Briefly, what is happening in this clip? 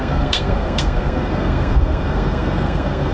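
Hand claps, a few sharp claps in two bursts, over a steady loud background noise.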